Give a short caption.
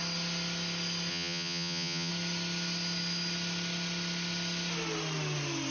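Blade 450X electric RC helicopter's brushless motor and rotors running at a steady speed in idle up, with flat pitch, giving a steady whine.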